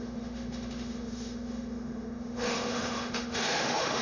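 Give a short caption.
Kitchen handling sounds over a steady appliance hum.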